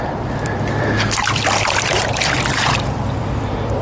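A redear sunfish let go into shallow lake water, with a short run of small splashes and trickling water from about one and a half seconds in, lasting about a second and a half.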